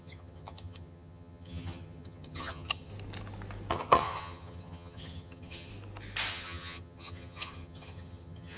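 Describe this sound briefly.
Paperboard lash-box drawers slid out of and back into their sleeves and handled.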